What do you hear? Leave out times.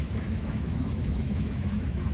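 Freight train cars rolling past, a steady, heavy low rumble of wheels on the rails.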